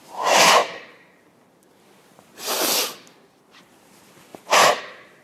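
Forceful, audible breathing timed to the chishi movements of a Goju Ryu exercise: three loud, noisy breaths about two seconds apart, the last one short and sharp.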